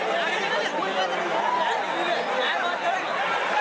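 A large crowd of many voices chattering and shouting at once, a steady din with no single voice standing out.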